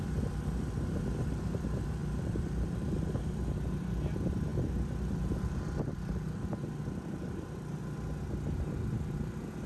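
Diesel engine of a Cat 308 mini excavator running steadily as it sets a wooden dock piling, with a constant low drone throughout.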